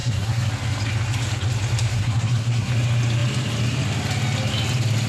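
A steady low mechanical hum, with faint sizzling from chicken, yogurt and sliced onions cooking in a pan.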